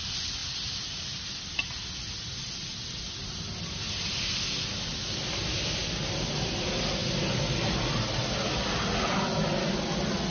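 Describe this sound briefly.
Burger patties and chopped onions sizzling on a hot flat-top griddle, a steady hiss, while a patty is pressed flat with a can.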